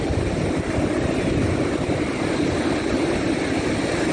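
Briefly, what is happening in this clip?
Ocean surf breaking and washing up the beach.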